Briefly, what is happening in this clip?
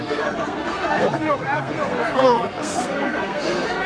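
A packed crowd of many people talking at once, their voices overlapping in a continuous babble.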